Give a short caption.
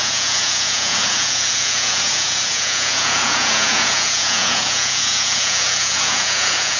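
High-pressure water jet at 500 bar spraying steadily as a loud hiss that swells a little now and then, over a low steady hum.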